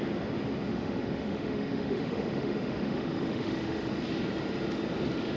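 Steady drone of air-conditioning and ventilation fans, unbroken and even.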